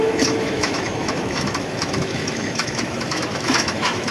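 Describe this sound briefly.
Bicycle freewheel hub ticking rapidly as the bike coasts.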